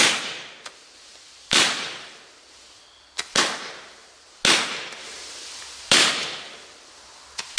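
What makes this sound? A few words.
firework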